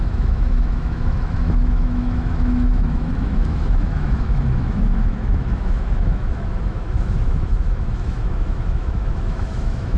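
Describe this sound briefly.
Steady low rumble of an electric car rolling slowly forward, mostly tyre and road noise.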